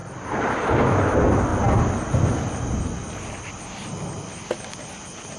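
Crickets and other night insects trilling steadily. Over the first few seconds there is loud, irregular rustling and scuffling of grass and camera handling as a person moves quickly, then a single sharp click near the end.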